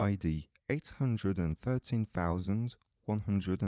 Speech > Solo speech
Saying the sound ID of this sound. Used a Shure Sm57 and A2WS windshield. And a Tascam FR-AV2 Applied a compressor and limiter.